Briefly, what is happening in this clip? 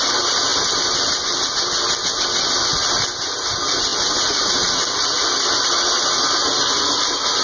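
Shower water spraying in a steady hiss.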